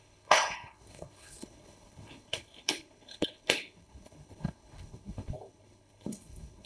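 A few scattered knocks and clatters, the loudest just under half a second in. Then, about five and a half seconds in, a kitchen tap is turned on and runs steadily into the sink.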